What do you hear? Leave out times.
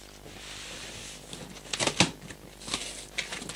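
Cardboard box being opened by hand: the top flaps rustle and are bent back.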